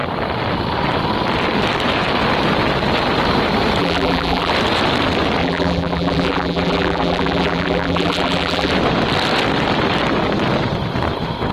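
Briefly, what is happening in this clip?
Wind buffeting an action camera's microphone on a moving motorcycle.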